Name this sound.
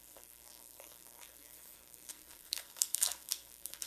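card pack wrapper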